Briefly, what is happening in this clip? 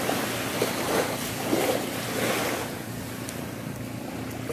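Surf washing onto the beach.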